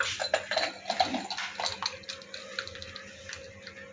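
Ice cubes clattering and clinking as shaken iced tea is poured from a cocktail shaker into a glass. The clinks come thick and fast for about two seconds, then thin out to a few faint ticks.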